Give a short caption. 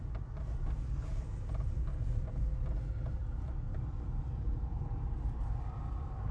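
Car driving on a dirt road, heard from inside the cabin: a steady low rumble of tyres and engine.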